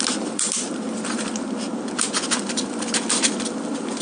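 Gypsum plaster powder being shaken from a bag into a plastic cup of water: the bag crinkles and the cup is handled, giving scattered sharp crackles and light rustling.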